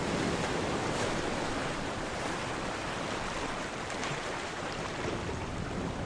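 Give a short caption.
Ocean surf.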